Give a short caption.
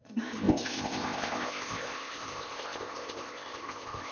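Toilet flushing.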